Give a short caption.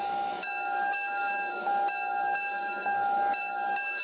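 Steam locomotive hissing loudly with escaping steam, with a steady tone that breaks at regular intervals.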